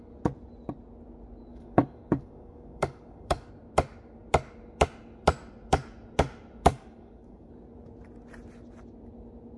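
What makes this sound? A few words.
hatchet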